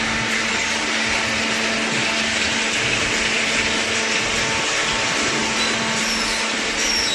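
Hydraulic waste-paper baler running: its electric motor and hydraulic pump give a constant hum with a hiss over it.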